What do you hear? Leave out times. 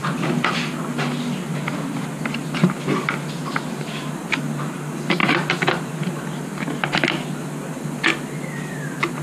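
Irregular clicks and taps of a screwdriver driving screws into a plastic motorcycle speedometer housing and knocking against it, over a low steady hum.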